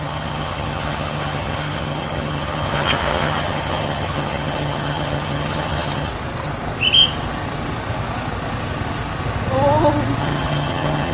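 Busy street ambience with motorbike traffic and crowd noise: a steady hubbub, with a sharp click about three seconds in, a brief high-pitched beep just past halfway, and a short voice near the end.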